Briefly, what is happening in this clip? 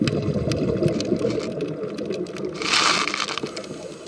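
Scuba divers breathing through their regulators, heard underwater.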